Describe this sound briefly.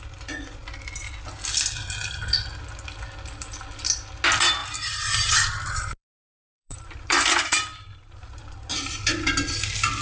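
Paneer pakoras deep-frying in hot oil in a steel kadhai: the oil sizzles in stretches, broken by sharp metal clinks of a spoon against the steel batter bowl and the kadhai. A steady low hum runs underneath.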